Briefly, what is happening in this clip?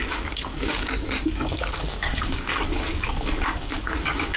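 Close-miked eating sounds of stir-fried Indomie Mi Goreng instant noodles with roasted seaweed and kimchi: wet chewing and mouth sounds as a dense run of small smacking clicks.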